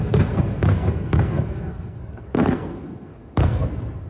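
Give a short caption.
Aerial firework shells bursting in quick, irregular succession.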